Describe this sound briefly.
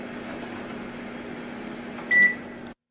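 Toshiba combination oven running with a steady hum, with a few clicks as the baking tray goes in and the door is shut and the dial is turned to set the time.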